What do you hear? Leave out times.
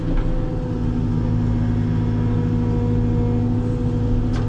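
Caterpillar 432F2 backhoe loader's diesel engine running steadily under digging load, heard from inside the cab, with a held hydraulic whine that comes and goes as the backhoe controls are worked.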